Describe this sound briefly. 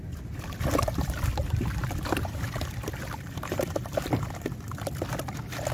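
A sand-cement chunk crumbled by hand into a plastic tub of water: a dense wet crackling and crumbling, with bits splashing and trickling into the water.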